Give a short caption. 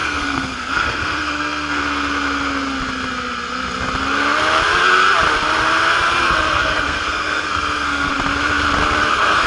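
A racing motorcycle's engine under full race load, heard from a camera mounted on the bike.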